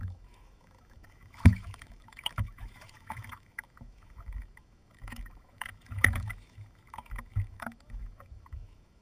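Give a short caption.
Muffled underwater sound through an action camera's waterproof housing: low water noise with scattered knocks and clicks.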